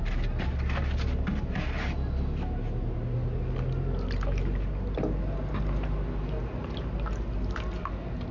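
Wet sloshing and squishing of a liquid börek mixture of milk and oil being poured and worked, with a few sharp clinks, over a low steady hum.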